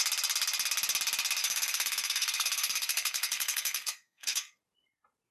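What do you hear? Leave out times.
Impact wrench running water jacket plugs into an LS engine block to seat them: a few short trigger pulls.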